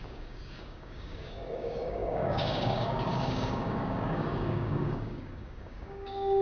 cologne, josef-haubricht hof, videoinstallation zu plan08
temporäre videoinstallation zu plan 08 im offenen hof der volkshochschule (VHS)
soundmap nrw: social ambiences, topographic field recordings